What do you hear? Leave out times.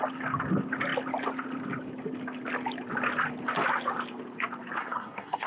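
Stand-up paddle strokes in lake water: irregular splashes, drips and gurgles as the blade dips in and pulls through.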